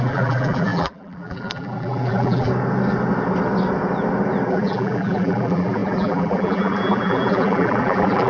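Steady drone of a small twin-engine turboprop on approach to land, heard at a distance. About half a second in, a sharp click and a brief dropout, after which the drone swells back and holds steady, with faint high chirps over the top.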